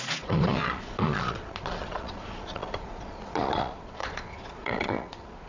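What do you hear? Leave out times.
Hands handling a Canon EOS Rebel T6 DSLR body, fitting the battery and mounting a lens and twisting it on: a run of small plastic clicks and knocks.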